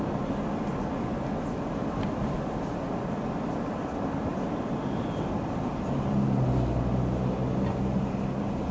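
Road and engine noise of a car driving on city streets, a steady rumble. From about six seconds in, a low engine hum grows louder for a couple of seconds, then eases.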